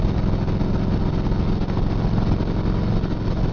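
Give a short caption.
Motorcycle engine running steadily while riding, over a continuous rush of noise.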